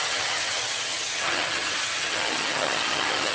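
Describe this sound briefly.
Oxy-propane cutting torch cutting through quarter-inch steel plate: a steady hiss from the flame and cutting-oxygen jet.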